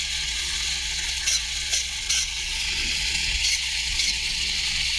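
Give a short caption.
Tomy Dingbot toy robot's small electric motor and plastic gearbox running steadily: a whirr with scattered clicks from the gears, which are clogged with fluff and pet hair and, as the owner judges, need a good clean and regreasing.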